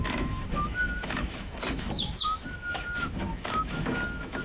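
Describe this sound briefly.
A person whistling a slow tune in held notes that step between pitches. Under it, fiberglass cloth crinkles and rustles with light taps as it is pressed into the sheet-metal form.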